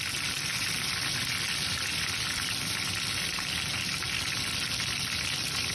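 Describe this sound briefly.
Tadka sizzling in a pan of hot ghee: chopped garlic and black cumin frying with a steady crackling hiss.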